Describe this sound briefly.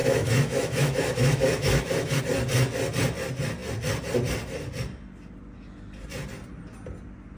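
Japanese saw cutting through a small piece of softwood clamped in a bench vise.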